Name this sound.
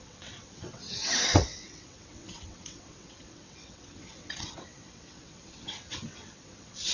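hairspray can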